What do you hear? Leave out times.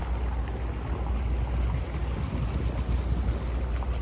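Steady city street noise: a continuous rushing wash of traffic with a constant low rumble underneath.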